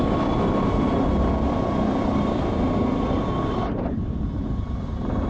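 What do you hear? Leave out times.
Wengernalp Railway rack train running, a steady rumble heard from on board.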